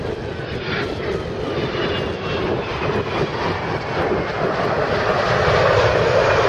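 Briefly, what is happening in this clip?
A Boeing 767-300's jet engines running on landing.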